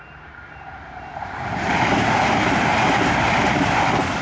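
Class 221 Super Voyager diesel multiple unit passing at speed. A rush of wheel and engine noise builds over the first two seconds, holds loud, and falls away sharply near the end as the train clears.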